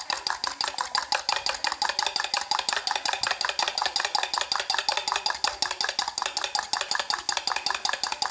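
Fork beating eggs in a bowl, whisking them fluffy: a fast, even clatter of about eight strokes a second that stops shortly before the end.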